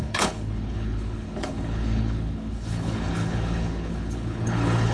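Small single-cylinder Honda motorcycle engine through an aftermarket SC Project exhaust. A rev falls away at the start, with one sharp crack about half a second in. The engine then idles steadily and begins to pick up again near the end.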